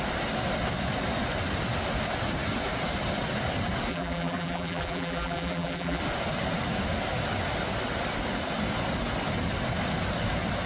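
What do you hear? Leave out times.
Water of a small, low waterfall spilling over rocks into a shallow stream.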